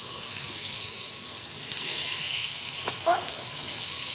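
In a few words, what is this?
frying food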